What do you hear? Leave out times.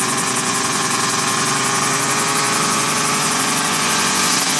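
Mosquito ultralight helicopter's engine running steadily.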